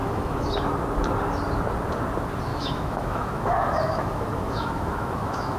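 Small birds giving short, high chirps about once or twice a second over a steady background hiss, with a brief lower-pitched sound a little past the middle.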